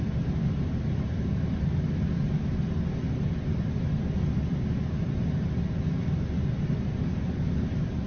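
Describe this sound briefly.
Air conditioner blowing: a steady, low rushing rumble of air that does not change.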